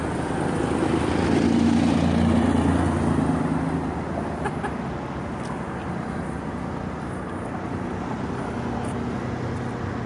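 A motor passing by: a low rumble with a steady hum swells to a peak about one to two seconds in, then fades back to a steady background rumble.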